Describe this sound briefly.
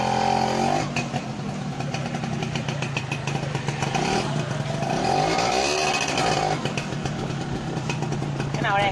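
Yamaha 125ZR (Yaz) two-stroke single-cylinder motorcycle engine idling and being revved again and again, its pitch climbing and falling with each twist of the throttle.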